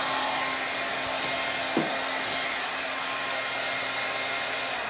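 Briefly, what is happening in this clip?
Handheld hair dryer running steadily on its cool setting, blowing air over wet acrylic paint on a canvas.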